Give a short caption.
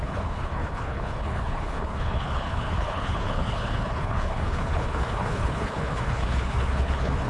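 Car traffic passing slowly along the street: a steady low rumble of engines and tyres.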